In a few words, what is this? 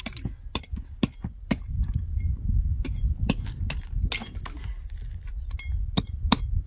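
hammering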